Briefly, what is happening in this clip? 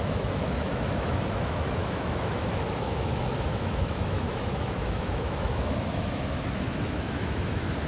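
Steady rushing of river water at a waterfall, an even hiss that holds constant, with wind rumbling on the microphone.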